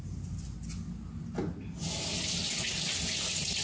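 Kitchen faucet turned on about halfway through, water running and splashing into the sink as hands are washed.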